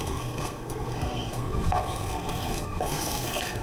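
Metal spoon scraping chocolate batter out of a stainless steel mixing bowl, with a few light clinks of spoon on bowl. The loudest clink, about two seconds in, makes the bowl ring briefly.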